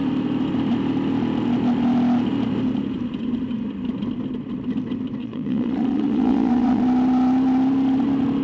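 Trophy truck's race engine heard from inside the cab at speed over rough dirt, with road and chassis noise. It eases off about three seconds in, then comes back on throttle about six seconds in and holds a steady note. The engine is held to about 60% throttle by a throttle cable problem.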